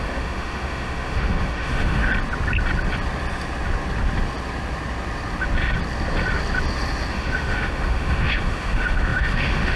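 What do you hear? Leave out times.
Steady low rumble of wind and sea water around a sportfishing boat's hull at the rail.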